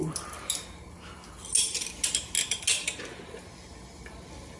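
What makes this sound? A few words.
sizzling butter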